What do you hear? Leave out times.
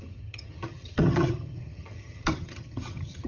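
Detergent being poured from a plastic bottle into a washing machine's dispenser drawer.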